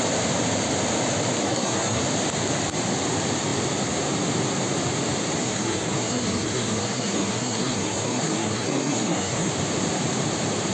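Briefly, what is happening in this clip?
Rushing water of a small rocky stream, a steady even rush.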